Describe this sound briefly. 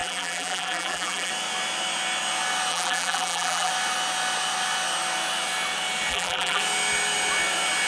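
Router spindle of a homemade CNC machine running steadily while its bit mills a finishing pass in a polystyrene foam panel.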